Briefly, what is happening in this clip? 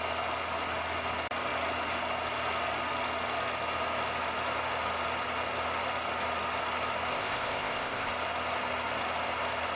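16mm film projector running: a steady mechanical whir with constant hum tones and an even hiss that never changes.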